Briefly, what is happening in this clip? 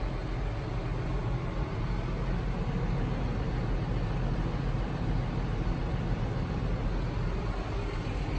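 John Deere 6150R tractor's six-cylinder diesel engine running steadily, heard from inside the cab.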